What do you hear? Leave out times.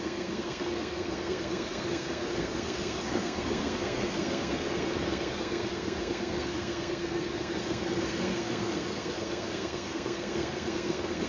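Union Pacific freight train of covered hopper cars rolling past at speed: a continuous, even rush of wheels and rail noise, with a steady tone running through it.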